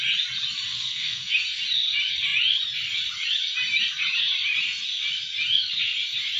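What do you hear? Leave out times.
A dense, steady chorus of rapid, high chirping and trilling calls.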